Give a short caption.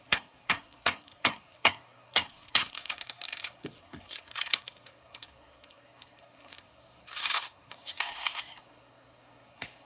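3D-printed plastic palm being worked loose from a 3D printer's print bed.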